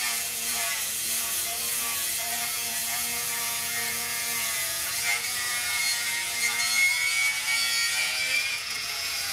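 Corded handheld electric power tool running against a board, its motor pitch wavering up and down as the load changes.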